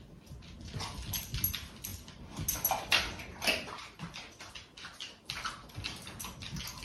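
A dog's nails clicking faintly and irregularly on a hardwood floor as it moves around and searches, with a few soft rustles.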